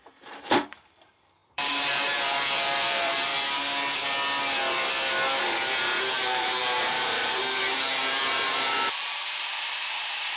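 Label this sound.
angle grinder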